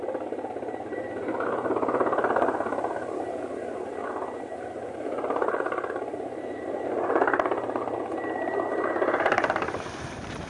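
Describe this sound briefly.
Rushing noise that swells and falls several times.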